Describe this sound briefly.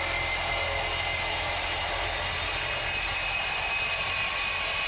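Reciprocating saw cutting through a truck's exhaust pipe, running steadily with a high motor whine.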